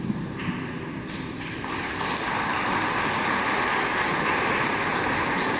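Applause, with many hands clapping, starting about half a second in and building over the next second or two to a steady, loud clapping.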